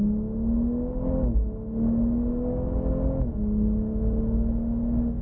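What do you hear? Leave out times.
Toyota Supra A90's turbocharged 3.0-litre inline-six driven hard on track.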